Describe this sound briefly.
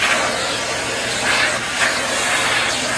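Vacuum cleaner running over dirty carpet: a steady motor hum under a whooshing rush of air whose level keeps rising and falling as the vacuum is worked back and forth.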